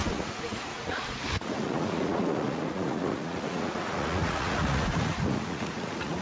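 Wind buffeting the microphone over the rush of waves on a rough, choppy sea. There is a sudden brief dropout about one and a half seconds in.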